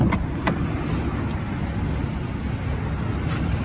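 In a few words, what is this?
car door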